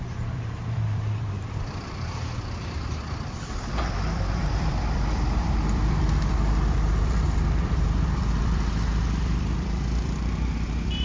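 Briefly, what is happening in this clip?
ALCo diesel locomotive engine running under load as it hauls a freight train past, a steady deep throbbing drone.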